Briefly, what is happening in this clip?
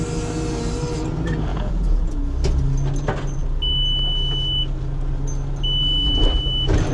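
Caterpillar 432F2 backhoe loader heard from inside the cab: the diesel engine runs steadily under load while the backhoe hydraulics whine and shift in pitch as the arm digs around a large rock.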